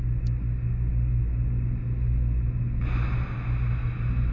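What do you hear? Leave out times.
A steady low hum.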